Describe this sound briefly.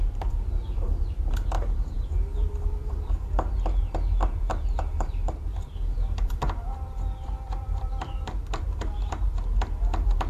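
Small clicks and taps of tools and fingers working on an opened smartphone's internals, over a low steady hum. Bird calls sound in the background.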